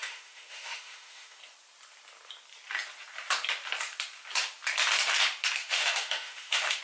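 A person chewing a soft protein cookie close to the microphone: scattered mouth clicks and crackles, sparse at first and busier and louder from about three seconds in.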